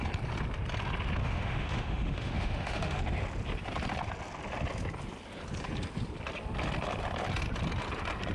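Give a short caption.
Mountain bike riding fast down dirt singletrack: wind rushing over the camera microphone, tyres rolling on dirt and the bike rattling and clattering over bumps.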